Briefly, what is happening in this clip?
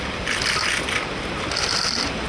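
Camera shutters clicking in rapid bursts, many separate bursts one after another, over a steady background hiss.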